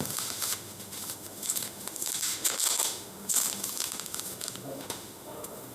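Foil wrapper of a Panini Prizm trading-card pack being torn open and crinkled in the hands, in several bursts, loudest about halfway through.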